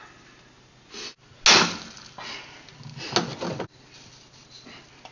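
Kitchen clatter at a frying pan: one sharp knock about one and a half seconds in, more clatter a second and a half later, then faint ticking shakes of a salt shaker over the eggs.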